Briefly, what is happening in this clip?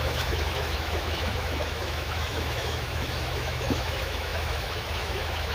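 Shallow creek trickling and burbling over rocks in a steady wash of water noise, with a steady low rumble underneath.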